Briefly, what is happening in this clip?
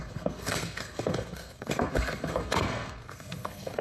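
Cardboard mailing box being pulled and torn open by hand: irregular crackles, scrapes and knocks of the cardboard.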